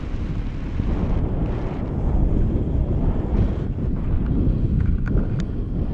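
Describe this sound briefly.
Wind from a paraglider's flight rushing over the camera microphone: a loud, gusting rumble.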